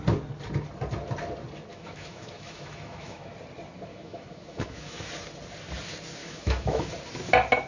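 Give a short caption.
Dishwasher starting its cycle.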